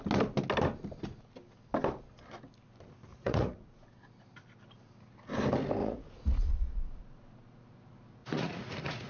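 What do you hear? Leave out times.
Power drill driving screws into plywood in short runs, with clicks and knocks of handling between them.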